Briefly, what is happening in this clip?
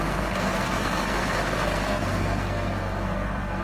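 Case IH 7210 Magnum tractor's six-cylinder diesel engine running steadily as the tractor drives.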